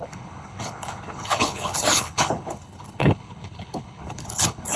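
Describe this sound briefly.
Masking tape being pulled off its roll and pressed down along an edge, in several short tearing pulls.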